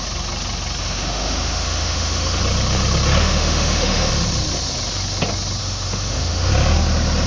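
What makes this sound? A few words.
backhoe engine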